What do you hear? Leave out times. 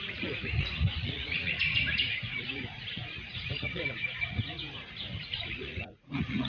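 People talking in the open.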